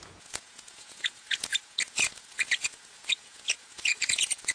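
Small sharp clicks and ticks of plastic and metal parts of a wall light-switch insert being handled and pushed into its wall box, with a quick run of clicks about three and a half seconds in.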